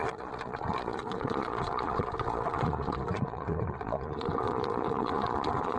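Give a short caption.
Muffled underwater noise from a submerged camera.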